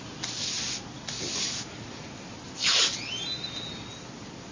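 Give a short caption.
White athletic tape being pulled off the roll, torn and smoothed onto an ankle: a string of short rasping rips, some sweeping in pitch, with a few sharp clicks.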